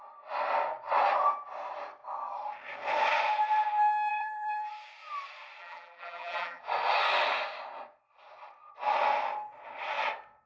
Sound effects > Objects / House appliances
COMMic-Samsung Galaxy Smartphone, CU Megaphone, Feedbacks 01 Nicholas Judy TDC
feedback, squeal, megaphone, loud, Phone-recording